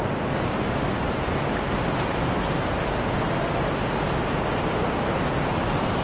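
Steady rushing of a fast, muddy mountain stream running over rocks.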